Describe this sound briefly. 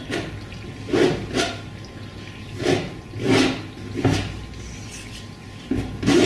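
Steel painting knife spreading oil paint across a stretched cotton canvas: a dozen or so short, irregularly spaced scraping strokes, laying down a thin first layer of paint.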